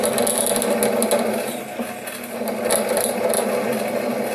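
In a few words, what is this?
lathe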